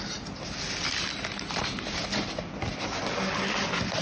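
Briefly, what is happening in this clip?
Sheets of paper rustling and shuffling as they are handled and slid over a book, with scattered small clicks and taps.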